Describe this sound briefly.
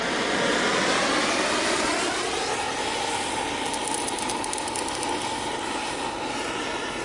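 Hand-held propane torch running steadily as it lights a homemade forge's fire.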